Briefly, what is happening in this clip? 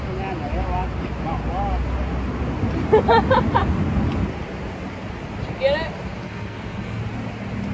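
Low, steady outdoor rumble on a riverbank.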